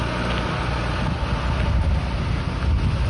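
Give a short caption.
Utility bucket truck's engine idling steadily.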